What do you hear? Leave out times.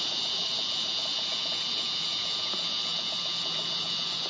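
Steady high-pitched chorus of insects, unbroken throughout.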